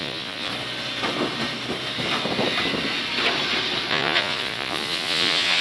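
Kobelco mini excavator's diesel engine running steadily while its arm paddles through the water, with churning water and irregular splashes and clanks.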